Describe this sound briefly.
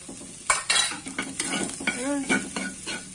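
Beef, chilies and garlic sizzling in hot oil in a wok.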